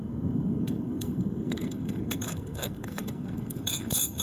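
Scattered small metallic clicks and clinks of hand tools working a lithium-ion battery apart, with one sharper knock near the end.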